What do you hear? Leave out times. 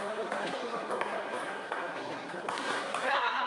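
Table tennis ball clicking against the bats and the table during rallies, in quick irregular hits, in a reverberant hall.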